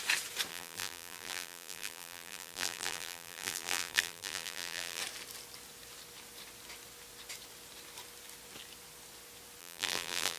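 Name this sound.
fabric rustling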